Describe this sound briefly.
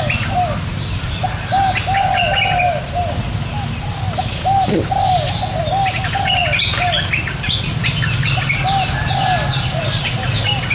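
Birds calling: long runs of short, repeated low calls.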